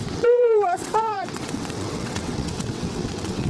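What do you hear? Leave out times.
Large bonfire of wood and furniture burning hard, a steady rushing crackle with many small pops.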